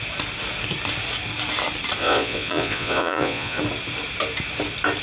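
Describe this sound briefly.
Burger bun half warming in a little oil in an aluminium frying pan, faintly sizzling.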